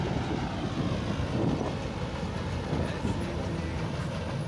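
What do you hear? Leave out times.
Panesar combine harvester running steadily under load as it cuts wheat: a constant low engine hum over a dense, even mechanical noise from the cutting and threshing machinery.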